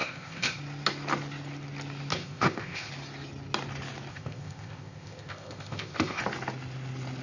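Utensil stirring in a pan of simmering tomato sauce with instant noodles, with scattered clicks and knocks against the pan. A steady low hum runs underneath and cuts off suddenly near the end.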